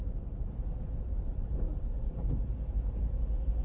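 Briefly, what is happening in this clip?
Steady low rumble inside a moving car on a wet road: tyre and road noise mixed with the engine while driving.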